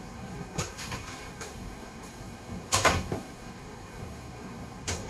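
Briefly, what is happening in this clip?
Kitchen clatter.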